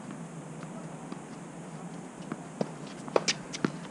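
Tennis rally on an outdoor hard court: after a couple of quiet seconds, a few short sharp taps of the ball bouncing and footwork, then a loud single pop of a racket striking the ball right at the end.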